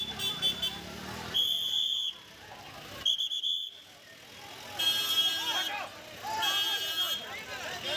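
Vehicle horns honking in repeated blasts of about half a second to a second each, roughly every one and a half seconds, with voices shouting between and over the later ones.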